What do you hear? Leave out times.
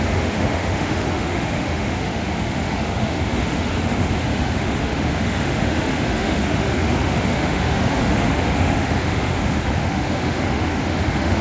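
Rough sea surf breaking on a beach: a steady, unbroken rush with a low rumble underneath.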